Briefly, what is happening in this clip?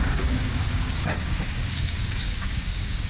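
Metal spatula chopping and scraping taco meat on a flat steel griddle, a series of sharp clacks over a steady sizzle.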